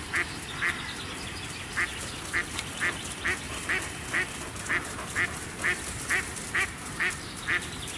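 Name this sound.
duck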